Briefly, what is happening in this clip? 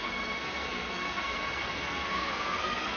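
Madrid Metro electric train pulling out of a station.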